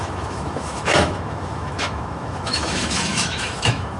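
A hard plastic tool case is set down onto a stack of Ridgid toolboxes with one sharp clunk about a second in, followed by a few lighter clicks and knocks.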